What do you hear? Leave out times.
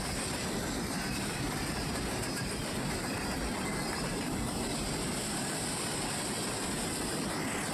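Freight train of open coal hopper cars rolling past close by: a steady loud rumble with the clatter of steel wheels on the rails.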